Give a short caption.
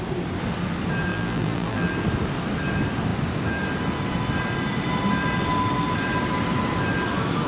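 Vienna U-Bahn U4 train running along the track below: steady rumble of wheels on rails.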